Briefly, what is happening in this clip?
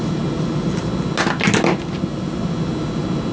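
A few short knocks and clicks of hand tools and leather being handled on a workbench.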